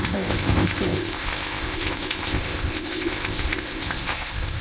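Battered oyster mushrooms deep-frying in hot oil: a steady sizzle full of small crackles and pops.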